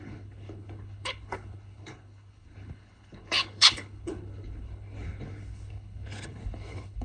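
Zebra finches calling: short, nasal, harmonic-rich calls come one by one, the loudest two close together about three and a half seconds in. A steady low hum runs underneath.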